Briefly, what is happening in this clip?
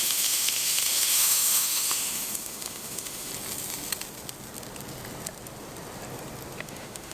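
A piece of meat searing in a hot, oiled iron grill pan over a campfire.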